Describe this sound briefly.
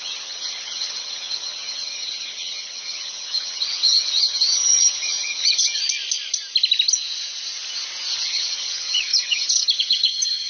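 Small birds chirping.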